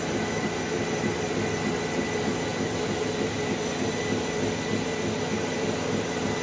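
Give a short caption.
Bowflex BXT216 treadmill's 4-horsepower drive motor and belt running fast, at about 11 to 12 mph, as the incline motor raises the deck. It makes a steady whirring hum with constant whining tones on top.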